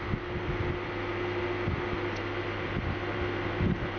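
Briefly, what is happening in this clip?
Steady fan-like mechanical hum with a constant drone and a faint high tone, under irregular soft low thumps.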